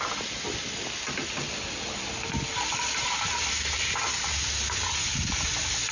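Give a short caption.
Chopped onions and bell peppers sizzling as they hit hot grease in a cast-iron pot, with a wooden spoon stirring and scraping them.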